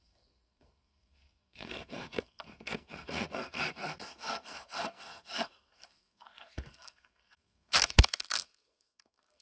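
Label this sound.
hatchet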